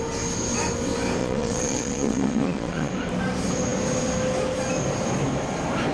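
A 311 series electric train running, heard from inside the passenger car: a continuous rumble of wheels and running gear under a single motor whine that climbs slowly in pitch as the train gathers speed.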